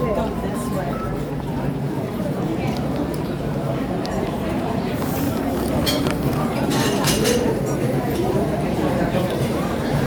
Soundscapes > Urban
Salamanca 26 May 2024 ext cafes and streets 02
Sounds of diners at outdoor cafes talking; sounds include dishes clattering. Recording device: Samsung smartphone.
diners, outdoor-cafe, Salamanca